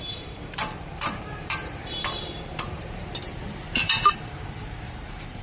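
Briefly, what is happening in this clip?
Sharp metallic clicks and clinks of tools and steel parts being handled at a car's front steering knuckle, brake disc and ball joint: about a dozen irregular strikes.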